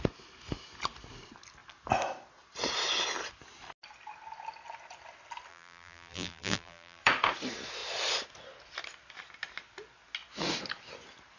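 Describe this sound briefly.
Close-miked mukbang eating sounds.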